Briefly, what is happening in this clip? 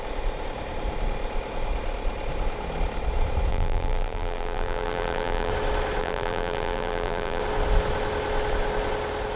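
A crane's engine running steadily at a constant speed, with wind rumbling on the microphone.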